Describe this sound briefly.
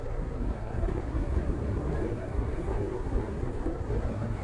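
Suzuki Gladius 400's V-twin engine running at a steady pace on the move, mixed with wind rushing over the microphone.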